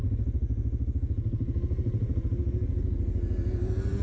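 CFMoto CForce 600 ATV's single-cylinder engine idling with a steady low pulsing close by. From about one and a half seconds in, a second quad's engine, a Yamaha Blaster two-stroke being ridden, runs at a higher pitch that wavers up and down.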